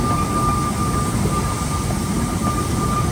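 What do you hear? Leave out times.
Ride noise heard from inside a narrow-gauge steam railway carriage on the move: a steady rumble and clatter of the coach running over the track, with short high squeals coming and going.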